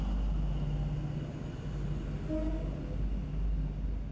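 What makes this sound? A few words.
train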